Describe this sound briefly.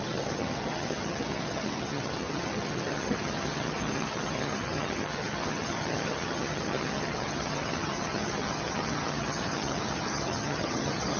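Muddy flash-flood water rushing steadily over rocks and debris.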